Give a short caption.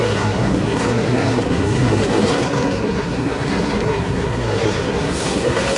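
Double-stack container well cars of a Norfolk Southern intermodal freight train rolling past close by: a loud, steady rumble of steel wheels on rail with a rhythmic clickety-clack, and a steady tone running through it.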